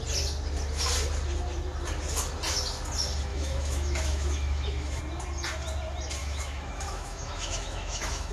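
Small birds chirping, many short high calls scattered throughout, over a steady low hum.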